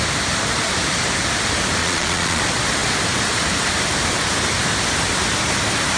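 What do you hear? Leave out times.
Steady rush of a mountain creek's rapids and a waterfall pouring into a pool.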